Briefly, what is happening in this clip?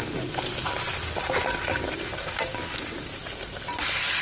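A wooden spatula scraping and knocking in a carbon-steel frying pan.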